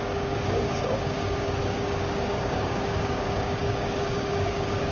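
Steady flight-deck hum of a parked Boeing 737 Classic with its engines shut down and running on ground power: cooling fans and electrical equipment, with a constant mid-pitched tone over a low drone.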